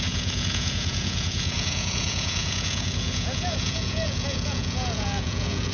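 Stick-welding arc crackling and hissing steadily as an electrode burns along a pipe root pass, over the steady drone of an engine-driven welding machine.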